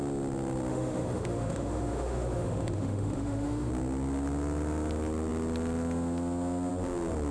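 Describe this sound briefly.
Kawasaki KSR110's single-cylinder four-stroke engine under hard throttle, heard from the rider's helmet.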